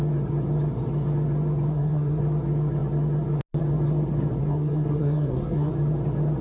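Steady low hum and rumble of background machinery, unchanging in pitch, cutting out completely for a split second a little past halfway.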